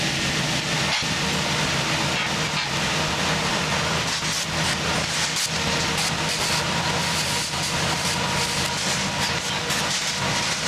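Machinery running steadily: a low hum under a loud hiss, with scattered light rattles and clicks.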